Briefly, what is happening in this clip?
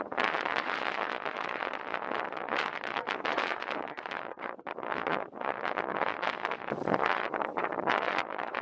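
Wind gusting across the microphone: a continuous rushing noise that swells and dips with the gusts.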